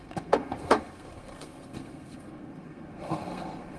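Two sharp clicks in the first second, then faint handling noise: a car's hood being unlatched and lifted.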